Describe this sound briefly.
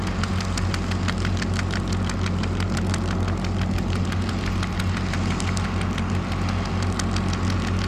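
John Deere 4640's turbocharged six-cylinder diesel running while pulling a Kuhn Knight manure spreader.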